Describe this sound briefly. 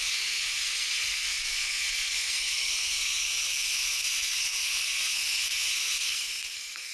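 A fifty-foot waterfall pouring onto rocks: a steady rush of falling water with a crackling spatter of drops.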